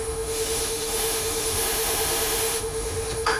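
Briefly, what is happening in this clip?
A lathe runs steadily with a hum and a high whine while sandpaper is pressed against a spinning cast Alumilite resin globe in three hissing passes.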